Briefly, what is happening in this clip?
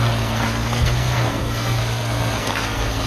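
1991 Suzuki Sidekick's four-cylinder engine running steadily as it drives, with tyres crunching over wet gravel and rocks.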